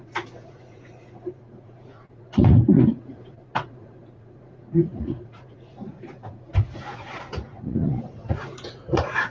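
Full-size football helmet being handled and set down, with two sharp knocks close together about two and a half seconds in. Light clicks and rustles of handling come before and after.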